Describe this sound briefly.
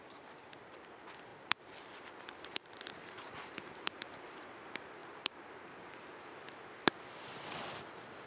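Wood campfire crackling: sharp, irregular pops over a soft steady hiss.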